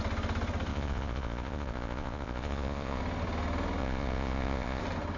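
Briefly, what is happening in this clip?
Small wooden boat's engine running steadily at a loud, even pace with a rapid knocking beat, heard from aboard.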